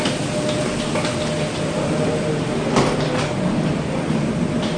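Steady machinery hum of a parked airliner at the gate, with one thin steady tone above it and scattered clicks and knocks of passengers disembarking; the sharpest knock comes about three seconds in.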